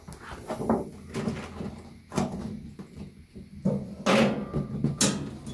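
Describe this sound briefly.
Knocks and clanks from a Formech 300X vacuum former as its clamp frame is handled and clamped down.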